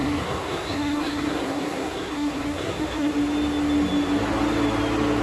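A homebuilt 12000 W electric hovercraft's fans running under power: a steady whirring drone with one held tone and a faint high whine. The lower tones step slightly a couple of times as it manoeuvres.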